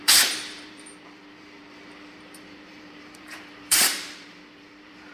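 Workshop machine cycling: two loud sharp bangs about three and a half seconds apart, each with a short hissing tail, over a steady machine hum.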